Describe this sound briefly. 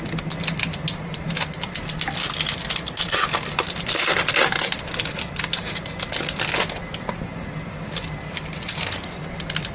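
Foil wrappers of baseball card packs crinkling and tearing as they are opened by hand, with the cards inside being handled. The sound is a run of irregular rustles and rips.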